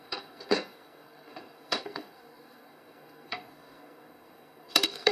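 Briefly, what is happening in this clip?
Irregular sharp clicks and knocks from objects being handled on a kitchen tabletop.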